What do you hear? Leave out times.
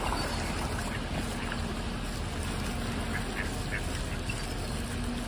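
Mallard ducks quacking in repeated bouts of quick calls, over a steady low hum and background noise.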